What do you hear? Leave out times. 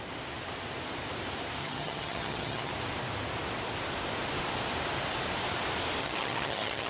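Strong thunderstorm wind rushing through the trees as a steady roar that swells in slow gusts.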